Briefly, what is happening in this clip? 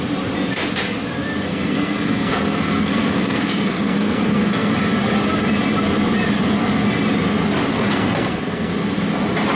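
Steady mechanical hum and rush of commercial kitchen equipment, with a few short clicks and knocks scattered through it.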